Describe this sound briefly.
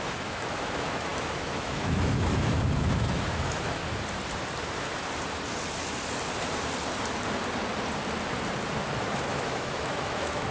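Steady rain falling.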